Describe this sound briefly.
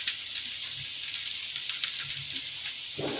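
Boiled sweet potato pieces sizzling in ghee on a nonstick tawa over a low gas flame: a steady soft hiss with fine crackles.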